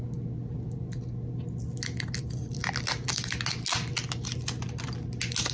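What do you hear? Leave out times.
A hot sauce bottle being unsealed: its plastic seal crinkles and tears in two bursts of crackling.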